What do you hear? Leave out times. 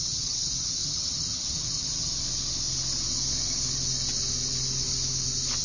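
Steady, unbroken high-pitched insect chorus of evening crickets and katydids.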